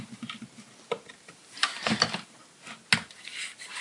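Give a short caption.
A screwdriver working at screws in a small chainsaw's plastic housing: light clicks, taps and scrapes, scattered and uneven.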